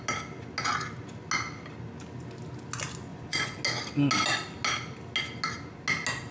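Metal spoon and fork clinking and scraping against a plate, about fifteen quick clinks at an uneven pace, loudest about four seconds in, as the last of the food is scooped up.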